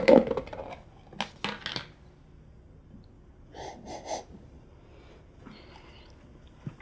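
Paper lid peeled back on a paper food cup in a few short rustling tears, then three quick sniffs as the cup is smelled, about three and a half seconds in.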